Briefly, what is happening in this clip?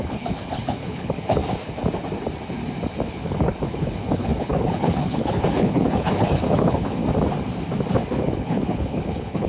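Passenger train running along the track, heard from inside a coach: the wheels keep up a continual clatter over the rails under a heavy rumbling noise.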